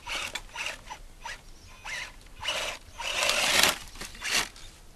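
Radio-controlled off-road scale truck driven in bursts, its tyres spinning and scrabbling on loose dirt; several short bursts, the longest and loudest about three to four seconds in.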